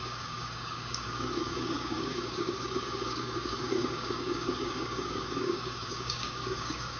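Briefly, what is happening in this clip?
Water tap running steadily into a sink, with a few faint clicks over it.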